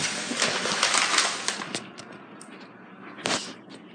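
Close rustling and rubbing right against the microphone, full of crackly clicks for about two seconds, then quieter scattered clicks and one sharp knock near the end.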